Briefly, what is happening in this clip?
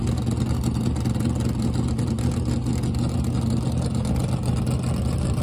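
Fox-body Mustang drag car's engine running steadily.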